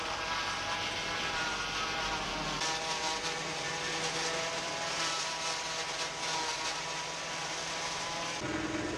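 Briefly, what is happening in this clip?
New Holland TN70DA tractor's diesel engine running steadily under load, driving a Sip Vihar 40 one-row corn chopper, with a steady hiss of chopped corn blowing from the spout into the trailer.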